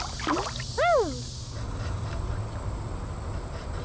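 Shallow creek water sloshing as a hand lets a smallmouth bass go, then a steady low wash of moving water.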